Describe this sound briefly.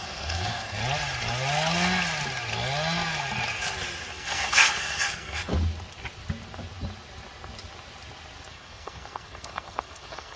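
Wooden chopsticks stirring and clicking against a metal pot over a wood fire, with the pot sizzling.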